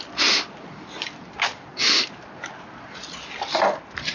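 Two short breathy hissing bursts, then a cluster of light knocks and rattles near the end as a step ladder with aluminium treads is grabbed and shifted.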